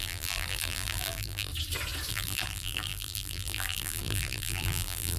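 Fire burning in a clay tandoor oven: a steady low rumble with scattered crackles, and one sharper crack a little before the middle.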